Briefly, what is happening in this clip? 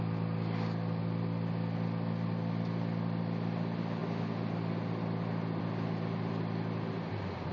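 1987 Mazda RX-7's naturally aspirated 13B two-rotor rotary engine, running through headers and straight pipes, cruising at a steady engine speed. It is a constant, even drone heard from inside the cabin.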